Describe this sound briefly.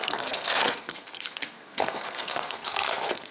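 Foil-wrapped trading-card packs crinkling and clicking against each other as they are taken out of their cardboard box and stacked. The crackles come irregularly.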